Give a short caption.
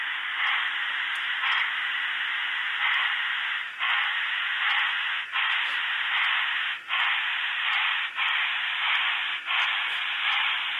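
Sound decoder in an N-scale Walthers Y3 2-8-8-2 model steam locomotive playing steam exhaust through its tiny speaker.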